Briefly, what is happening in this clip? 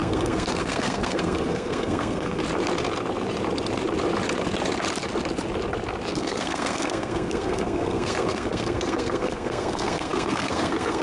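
Downhill mountain bike clattering over a rough forest trail, heard close up from a camera mounted on the bike: a continuous rush packed with rapid knocks and rattles.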